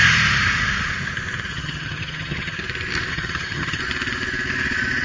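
Motorcycle engine easing down as the bike rolls to a stop, then idling steadily, with a single brief click about three seconds in.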